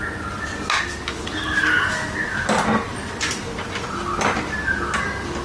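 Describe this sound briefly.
Sharp clicks and knocks of a Phillips screwdriver and the plastic high-mount stop lamp housing as the lamp's bolts are undone and the lamp is pulled free.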